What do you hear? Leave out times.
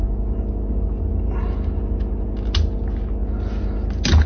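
Sharp metal clicks as a steel circlip is pressed and snapped into place on a 125 cc ATV clutch pack, working against the stiff new clutch springs. About five clicks.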